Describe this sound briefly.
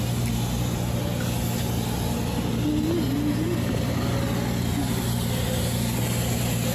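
Steady hum of a self-service car wash vacuum machine running.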